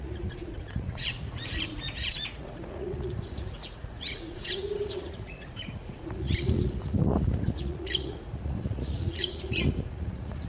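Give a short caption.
A flock of sparrows chirping while feeding on scattered grain.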